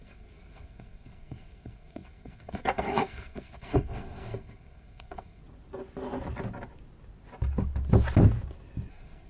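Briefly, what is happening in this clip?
Scattered handling sounds at a work table: short rustles and scrapes of materials being moved.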